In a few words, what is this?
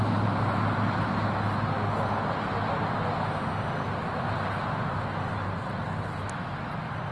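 vehicle engine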